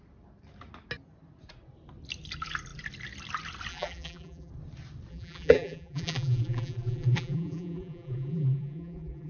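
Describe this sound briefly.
Kitchen preparation sounds.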